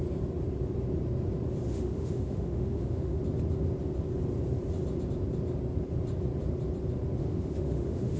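Steady low room hum with a faint, constant mid-pitched tone running under it; nothing else happens.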